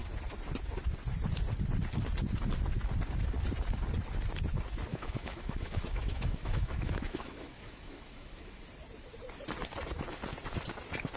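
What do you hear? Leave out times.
Footsteps on a dirt path strewn with dry straw, irregular, with scattered light crunches and clicks.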